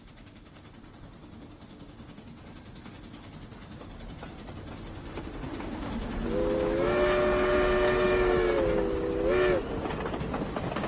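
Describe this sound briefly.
A train approaching and growing steadily louder with a low rumble.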